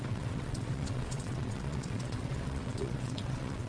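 Heavy rain falling steadily: an even hiss with a low rumble, dotted with scattered sharp little ticks.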